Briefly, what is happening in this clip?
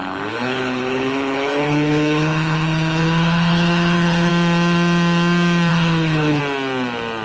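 Nitro glow engine of a Seagull Boomerang V2 RC trainer plane, run up on the ground with the plane held back.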